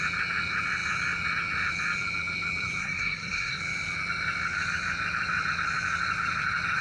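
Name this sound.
frog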